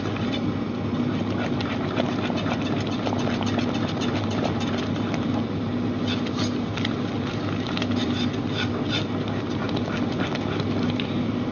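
A silicone-coated wire whisk stirring thick chocolate cream in a nonstick pot, with light clicks and scrapes of the wires against the pot. A steady low hum runs underneath.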